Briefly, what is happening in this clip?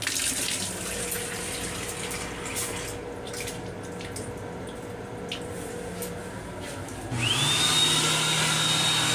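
Water runs from a faucet into a small sink basin.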